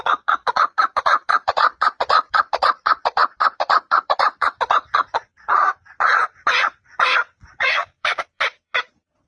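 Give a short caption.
Chukar partridge calling.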